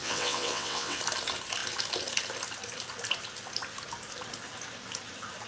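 Water running and splashing inside a GE washing machine's tub, a steady rushing noise with small scattered ticks.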